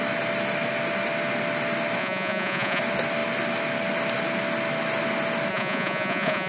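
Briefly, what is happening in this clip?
Steady hiss with a constant hum tone running under it, and no speech: the background noise of a voice-over recording.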